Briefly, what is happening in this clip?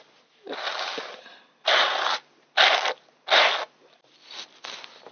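Brush strokes through a wig's hair with a plastic detangling brush.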